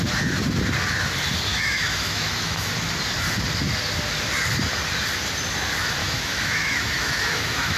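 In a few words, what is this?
crow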